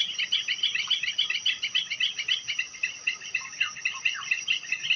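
Insects calling: a steady high buzz with a fast, even chirping at about six chirps a second. A few short falling whistles come in about three and a half seconds in.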